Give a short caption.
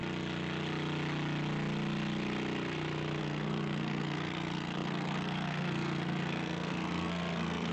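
Engine of a stock 20 hp garden tractor running hard under load as it pulls a weight sled, a steady drone that grows steadily louder as the tractor comes closer.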